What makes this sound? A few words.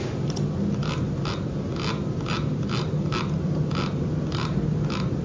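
computer mouse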